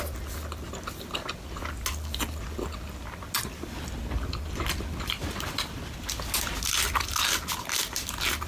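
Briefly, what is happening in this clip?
A person chewing mouthfuls of spicy noodles close to the microphone: a steady run of short mouth clicks and smacks.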